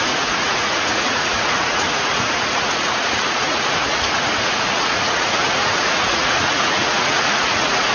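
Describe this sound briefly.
Steady rain falling on tree leaves and the ground, an even, constant hiss of drops.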